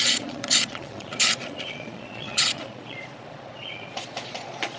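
A small ratchet wrench clicking in short bursts as it is swung back and forth, tightening the nut on the alternator's wiring terminal: four sharp bursts in the first three seconds, then fainter ticks. A few short bird chirps come in the middle.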